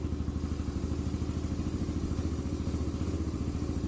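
Honda ATC 350X's single-cylinder four-stroke engine idling steadily with an even, rapid beat, running on a newly fitted reconditioned Keihin carburetor.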